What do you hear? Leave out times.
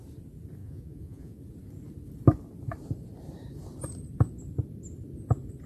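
Wood being chopped by hand with a tool: irregular sharp knocks, about a dozen.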